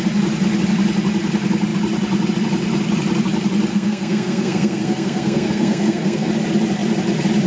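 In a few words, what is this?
car engine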